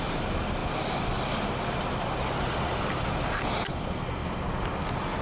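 Steady background noise of idling vehicles, with a sharp click a little past three seconds in, preceded by a weaker one.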